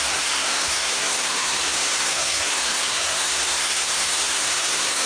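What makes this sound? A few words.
waterfall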